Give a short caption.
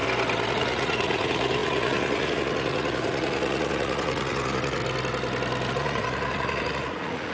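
Heavy diesel engine of a LeTourneau Super C CarryAll pan scraper running steadily under a higher, gliding whine.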